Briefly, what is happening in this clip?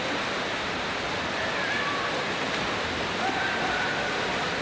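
Indoor swimming pool ambience.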